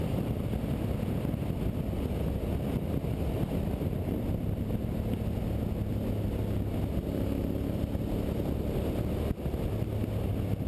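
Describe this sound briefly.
Honda Varadero 1000's carbureted 90-degree V-twin engine running steadily while riding, heard from on board.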